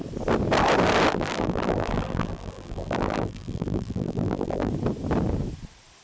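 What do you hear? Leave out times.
Wind buffeting the microphone in loud, rumbling gusts.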